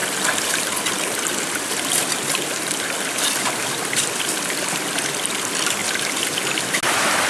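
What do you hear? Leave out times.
Shallow rocky stream flowing steadily.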